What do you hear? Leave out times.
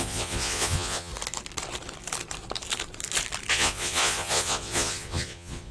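Foil trading-card pack wrappers crinkling and tearing as packs are opened by hand, a dense run of quick crackles.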